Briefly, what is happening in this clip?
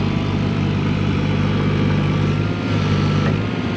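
Doosan DX27z mini excavator's diesel engine running steadily while the machine digs and pushes soil, its note shifting now and then as it takes load. Several sharp knocks are heard during the work.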